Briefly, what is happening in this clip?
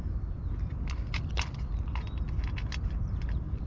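Two cats eating food put down for them, chewing with irregular sharp clicks of teeth on food, over a steady low rumble.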